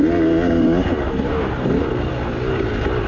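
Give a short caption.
KTM 300 XC two-stroke dirt bike engine being ridden hard, revving up and falling back again and again as the throttle is worked.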